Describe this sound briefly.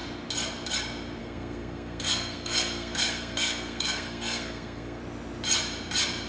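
Hand file scraping along the edges of a freshly milled 4140 steel block to deburr it.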